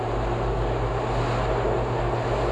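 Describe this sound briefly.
Toronto subway train running through a tunnel: a steady rumble of wheels and running gear on the rails.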